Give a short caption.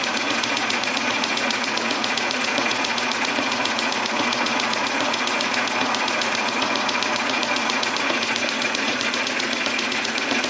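Metal lathe running steadily.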